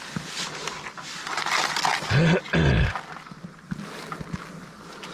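A man's brief wordless vocal sound in two quick parts, a little past two seconds in.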